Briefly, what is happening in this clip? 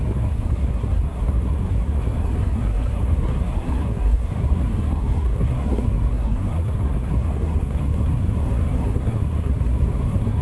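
Cabin noise of an N700-series Shinkansen running at speed through a tunnel.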